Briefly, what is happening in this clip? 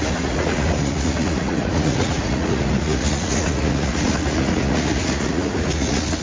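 Coal hopper cars rolling past: a steady, loud rumble of steel wheels on the rails with repeated clicking over the rail joints.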